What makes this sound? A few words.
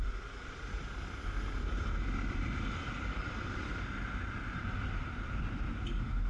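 motorcycle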